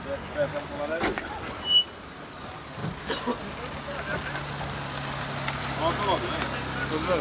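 Background chatter of voices over a car engine running steadily, its low hum clearer in the second half, with a few scattered knocks.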